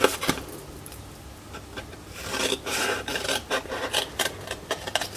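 Scissors cutting through patterned paper: a few sharp snips near the start, a short lull, then a longer run of cutting and paper rubbing through the second half.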